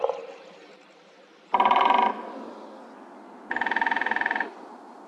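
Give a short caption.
Three woodpecker drum rolls on wood in turn.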